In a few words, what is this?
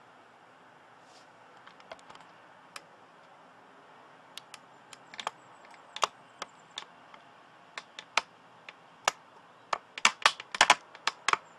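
camcorder handling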